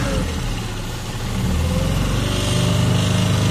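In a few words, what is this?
boat engine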